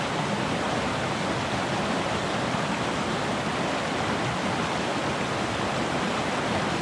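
Small waterfall cascading over rocks in a river running low, a steady, unbroken rush of water.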